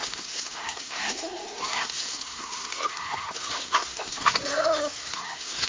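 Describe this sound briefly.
Backyard hens clucking, with many short calls that bend up and down in pitch, as they peck at treats among dry leaves. Light clicks and rustles run under the calls.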